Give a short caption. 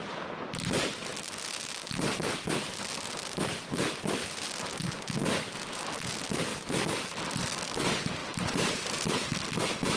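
Professional fireworks display: aerial shells launching and bursting in a rapid, continuous series of bangs and pops with crackling throughout. A few separate bangs come first.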